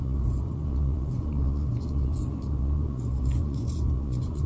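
A steady low hum, with faint scattered light ticks and rustles from fingers pinching salt and sprinkling it onto cookie dough on a silicone baking mat.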